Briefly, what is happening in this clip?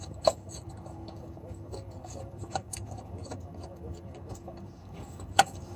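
Light metallic clicks and clinks at irregular intervals, from hand tools and small metal parts being handled during cooling-system work on a car.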